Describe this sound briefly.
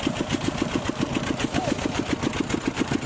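Engine of a concrete mixer machine running steadily with a fast even beat as the drum turns.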